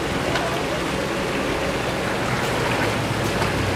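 Steady splashing and churning of pond water, with a low motor hum underneath.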